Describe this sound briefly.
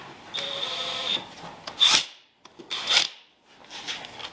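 Light clicks of a wheel bolt and socket being fitted by hand.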